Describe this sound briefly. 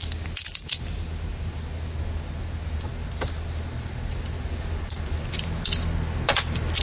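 Scattered light clicks and ticks from hands working a red pipe cutter and a coil of insulated copper air-conditioner pipe.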